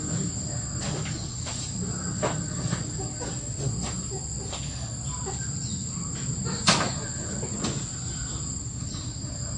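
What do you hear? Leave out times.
Insects droning in two high, steady tones.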